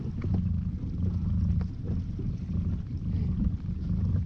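Steady low rumble of a small boat at sea, with wind on the microphone and a few light clicks.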